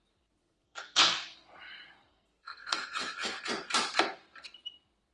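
Metal clinking of a hand tool against drum brake shoe springs and backing plate: a sharp clack about a second in, then a quick run of about five clicks a second with a faint metallic ring, near the end a short ping.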